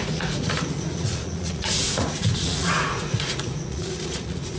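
A sheet of paper being folded and creased by hand on a wooden tabletop: soft rustling and rubbing with a few short crinkles and taps, the loudest crinkle about two seconds in.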